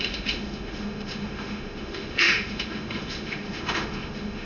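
Someone drinking from a plastic shaker bottle: faint small clicks of sipping and swallowing, and one short sharp sound about two and a half seconds in.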